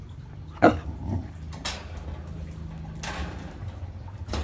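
A puppy gives one sharp bark about a second in, its pitch falling, followed by a few quieter short noises.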